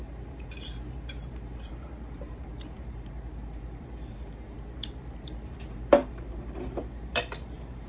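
Fork clinking and scraping against a plate while eating spaghetti: scattered light clicks, with two sharper clinks about six and seven seconds in, over a steady low hum.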